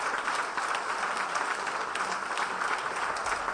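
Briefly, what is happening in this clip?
Audience applauding, starting suddenly and continuing steadily.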